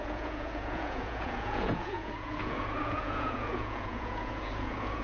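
Old optical film soundtrack: steady hiss and low hum under a faint, slowly wavering drawn-out tone, with a single sharp click a little over one and a half seconds in.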